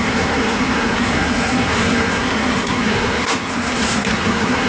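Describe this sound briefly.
A steady electrical-sounding hum under a few light clicks and rustles from plastic safety goggles and a dust mask being handled close to the microphone.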